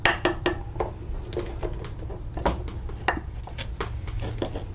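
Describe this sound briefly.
Kitchen clatter: pots, dishes and metal utensils knocking and scraping together in irregular clinks and knocks, some ringing briefly.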